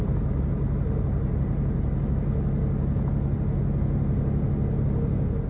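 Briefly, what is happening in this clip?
Peterbilt 579 semi-truck's diesel engine and road noise droning steadily inside the cab while cruising on the highway.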